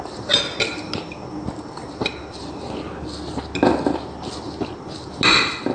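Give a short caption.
Metal fork and spoon clinking and scraping against a ceramic plate while cutting and scooping food. There is a handful of sharp, ringing clinks at uneven intervals.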